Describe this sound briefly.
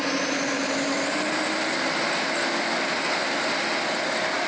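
Small tractor's engine driving the PTO-powered air blower of a VMA electrostatic sprayer.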